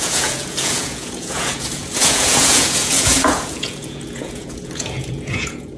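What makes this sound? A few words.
napkin and bowl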